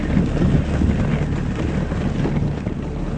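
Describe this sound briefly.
Rushing wind noise on the microphone mixed with a rough, irregular rush from a dog sled moving over snow.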